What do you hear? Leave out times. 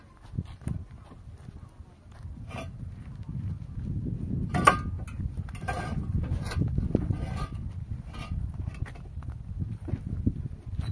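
Hollow concrete blocks being handled and stacked, sharp irregular knocks of block set down on block.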